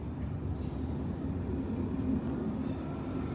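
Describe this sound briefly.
SNCF passenger coaches rolling slowly past as the train departs, a steady rumble with scattered clicks and knocks from the wheels and couplings.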